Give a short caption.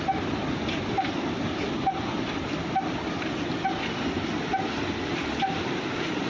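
Water gushing steadily out of three pump outlet pipes into a tank.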